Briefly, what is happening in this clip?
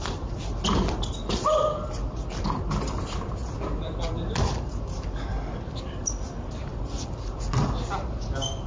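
A basketball bouncing on a concrete court.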